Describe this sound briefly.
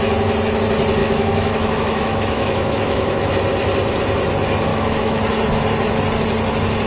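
Oil sizzling and bubbling steadily around flour-battered snapper fillets deep-frying in a frying pan, over a constant low hum.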